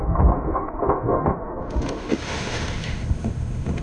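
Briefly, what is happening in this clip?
Hooked largemouth bass thrashing at the surface in the grass: a run of sharp thumps and slaps.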